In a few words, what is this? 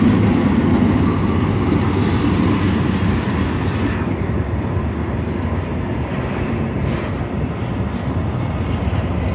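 freight train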